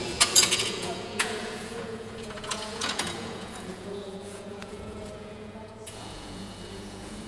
Nossa Senhora do Pópulo, Portugal - ESAD.CR - Entrada e Máquina de Café
Recorded with TASCAM DR-40